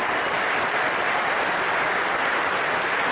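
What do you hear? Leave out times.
Large stadium crowd applauding steadily.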